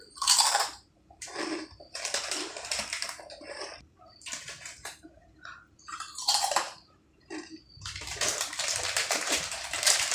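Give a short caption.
Lay's potato chips being bitten and chewed, a run of separate crisp crunches.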